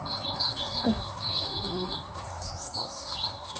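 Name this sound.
bird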